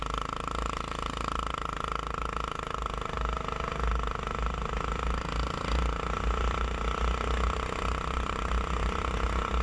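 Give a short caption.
Racing kart engine running hard, heard from the kart itself.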